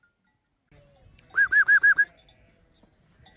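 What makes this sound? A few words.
sheep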